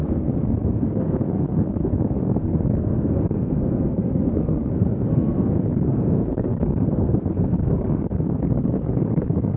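Steady rushing wind buffeting the microphone aboard a moving boat, with the low rumble of the boat and water beneath, unchanging throughout.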